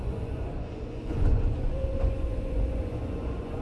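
Hydraulic excavator's diesel engine running under load, heard from inside the cab, as the stick and bucket drag material in along the ground. The engine grows louder about one and a half seconds in, and a steady whine sounds for about a second near the middle.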